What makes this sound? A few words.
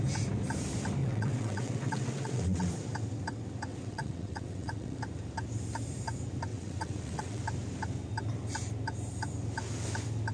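car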